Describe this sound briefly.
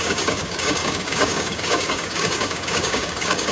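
Industrial shoe-sole stitching machine running noisily.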